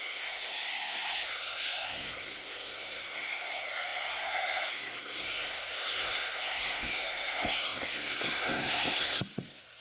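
Several 1/10-scale nitro RC touring cars' small glow engines running at high revs, their whine rising and falling in pitch as they accelerate and lift off round the track. The sound drops abruptly to much quieter near the end.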